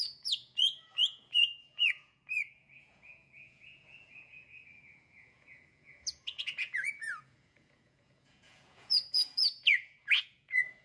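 Caged leafbird singing: loud, clear whistled phrases of falling notes, with a softer running chatter in between and a fast warbling trill near the end.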